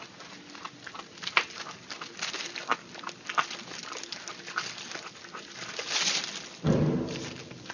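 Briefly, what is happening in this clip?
Puppy tearing at and chewing a piece of raw meat on a plastic bag: the bag crinkles and rustles, with irregular wet biting and chewing clicks.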